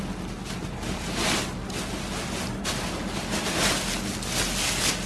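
Thin plastic carrier bag rustling and crinkling as it is untied and pulled open and clothes are drawn out of it, in irregular crackly surges.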